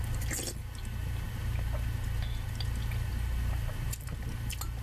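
Close mouth sounds of eating soup from a spoon: wet smacks, clicks and chewing, with a cluster about half a second in and another about four seconds in. A steady low hum runs underneath and is the loudest thing throughout.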